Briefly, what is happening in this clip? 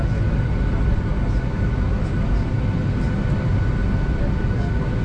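Boeing 757 cabin noise while taxiing: a steady engine whine over a low rumble.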